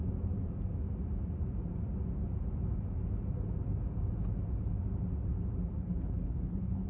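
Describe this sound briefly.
Steady low rumble of a car driving, heard from inside the cabin as it travels through a road tunnel.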